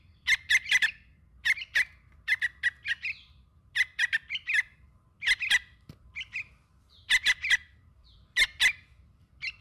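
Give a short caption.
Young trukan (bulbul) nestlings calling for the parent bird.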